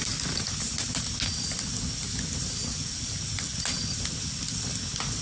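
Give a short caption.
Split firewood burning in a campfire, crackling with a few sharp pops.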